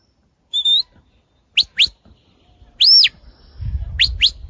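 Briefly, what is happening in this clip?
A shepherd's whistle blowing a string of sheepdog commands: short sharp notes, many sliding up or down or dropping to a lower pitch.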